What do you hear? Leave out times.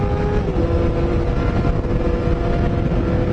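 Honda CBR 600RR's inline-four engine, fitted with an aftermarket exhaust pipe and no other mods, running at steady cruising revs.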